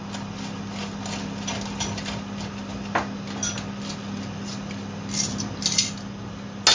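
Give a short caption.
Kitchen sounds at a stove while garlic goes into a frying pan of oil: scattered light clinks and taps over a steady low hum.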